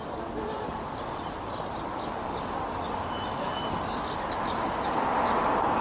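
Street ambience: a steady background hum of the city, with scattered short chirps of small birds above it. The hum grows a little louder near the end.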